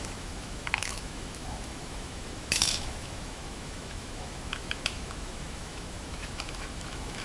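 Scattered small clicks and taps of a precision Torx T6 screwdriver backing the mounting pins out of a 2.5-inch laptop hard drive, with the drive's metal case handled and knocked now and then. The loudest knock comes about two and a half seconds in.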